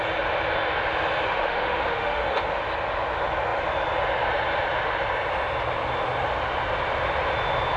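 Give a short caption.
Boeing 787-9 Dreamliner's GEnx turbofans at taxi power as the jet rolls along the taxiway: a steady jet rush with a faint high whine, even throughout.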